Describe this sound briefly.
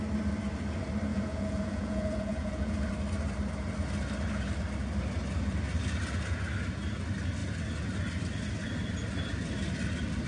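Freight train rolling past behind a GE AC44i diesel-electric locomotive: a steady engine drone mixed with the rumble of wheels on the rails.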